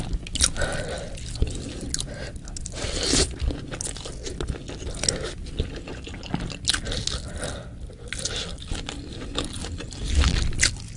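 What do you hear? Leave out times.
Close-miked eating sounds: steady chewing and crunching with many small clicks, mixed with scraping.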